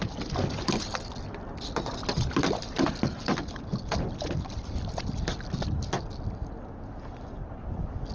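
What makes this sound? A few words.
fish splashing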